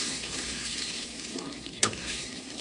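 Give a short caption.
Melted butter and oil sizzling steadily in a nonstick frying pan.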